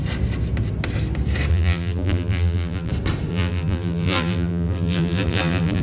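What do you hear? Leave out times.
Chalk writing on a chalkboard: an irregular run of short scratches and taps as the letters are written.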